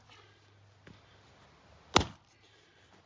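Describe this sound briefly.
Axe chopping into an old weathered timber beam.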